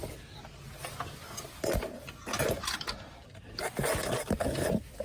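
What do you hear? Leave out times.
Metal brake parts and hand tools clinking and knocking at irregular intervals while brake components are fitted on a car's front wheel hub, with a few sharper clanks now and then.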